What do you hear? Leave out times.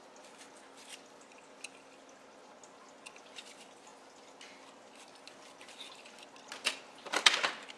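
A cloth rubbing over small plastic toy parts, with scattered rustles and light plastic clicks and taps as they are handled and turned.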